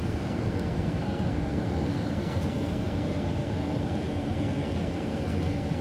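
Zurich tram running along the street, heard from inside the passenger cabin: a steady, low running noise with no distinct knocks or announcements.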